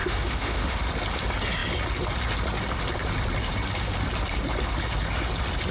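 Pond water sloshing and trickling as hands swish through it, with a few faint splashes.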